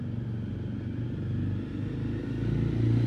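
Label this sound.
motorcycle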